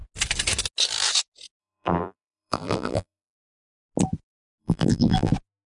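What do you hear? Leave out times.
Close-up food-prep sounds in short separate bursts with silence between: a knife cutting through a crisp green apple and apple pieces being handled and set down.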